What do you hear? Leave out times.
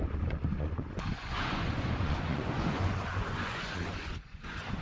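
Wind buffeting the microphone in gusts, over the low running of a pickup truck's engine as it manoeuvres to back up to the trailer.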